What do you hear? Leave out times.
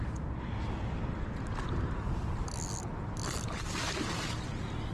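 Wind buffeting the microphone over choppy water lapping at a kayak, with a few sharp splashes.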